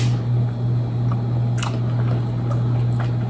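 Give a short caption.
Close-up chewing of a mouthful of beef samosa.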